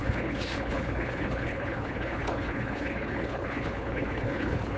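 Light clicks and rustles of plastic DVD cases and wrapping film being handled, over a steady background hum.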